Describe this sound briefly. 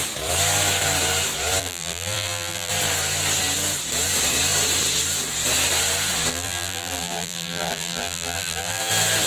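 Echo RM435 40cc two-stroke brush cutter running hard.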